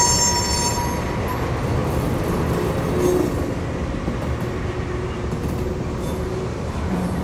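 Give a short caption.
Freight train of tank cars rolling slowly past, its steel wheels running on the rails with a steady rumble.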